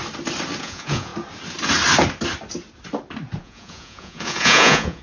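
Straps being pulled loose and sliding against a large polystyrene foam crate: short scraping, rubbing swishes on the foam, one about two seconds in and a louder one near the end, with lighter scuffs between.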